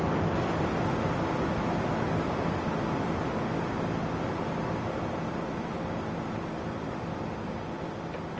Ascending 80 feet, above the tree canopy, up a sensor-laden flux tower with a researcher from the University of Wisconsin. Metal sounds are from the climbing harness hardware. Generator buzz, birds, slight breeze in trees.
Wisconsin, United States of America